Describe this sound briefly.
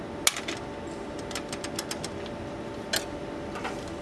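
Sharp clicks and knocks of metal parts being adjusted by hand on a benchtop bottle labelling machine.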